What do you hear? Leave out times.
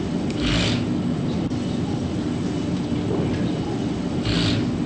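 Passenger elevator car travelling up its shaft: a loud, steady rumble and hum.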